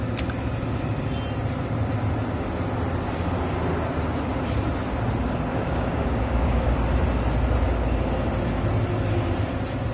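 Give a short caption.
Steady low rumble of road vehicle noise, continuous with no distinct events.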